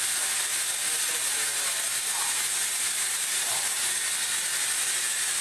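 A steady, loud hiss, even and without rhythm or pitch, strongest in the high range.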